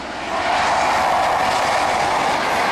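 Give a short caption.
Diesel-hauled passenger train passing at speed.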